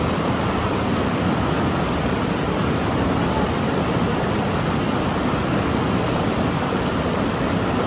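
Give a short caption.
River rapids: fast water rushing steadily over rocks.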